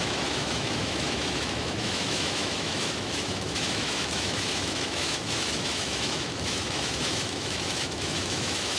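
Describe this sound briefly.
Lashing cloudburst pounding on a moving car's roof and windscreen, heard from inside the cabin as a loud, steady rush of rain.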